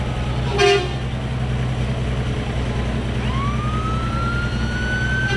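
Emergency vehicle siren winding up slowly and starting to fall away near the end, over a steady low engine rumble. A short, loud horn blast sounds about a second in.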